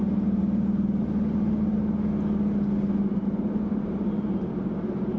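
Steady drone of a car cruising at highway speed, heard from inside the cabin, with one constant low hum over the road noise.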